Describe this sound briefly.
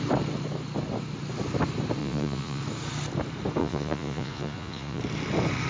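Motorcycle engine running steadily at cruising speed, with wind buffeting the microphone.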